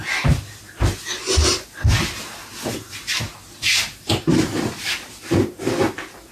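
Several soft low thumps close together, then scattered rustling and brief hissing swishes as a person moves about and handles things at close range.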